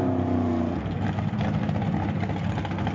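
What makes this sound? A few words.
race car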